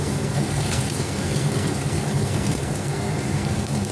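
Chopped onions sizzling steadily in hot oil in a kadhai, frying toward golden brown, with a few faint clicks.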